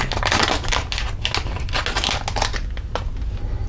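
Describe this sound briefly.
Metallised anti-static zip-lock bags crinkling as they are handled and pulled open, in irregular bursts of rustling, over a low steady hum.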